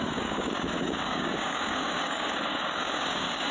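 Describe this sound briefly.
The engine of a Mr. Sawmill Model 30 portable band sawmill runs steadily as its band blade saws lengthwise through a log.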